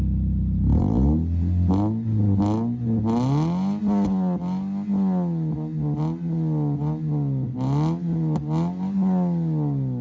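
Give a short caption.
Toyota Vios 1.5-litre VVT-i four-cylinder engine running through an aftermarket dual-muffler racing exhaust.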